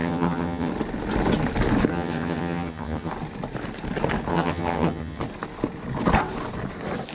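Specialized Turbo Levo electric mountain bike riding down a rocky, leaf-covered trail: tyres rolling over dry leaves and stones, with repeated knocks and rattles as the bike hits rocks.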